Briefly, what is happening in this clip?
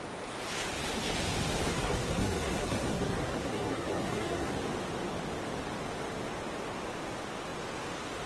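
Ocean surf: waves breaking and washing in.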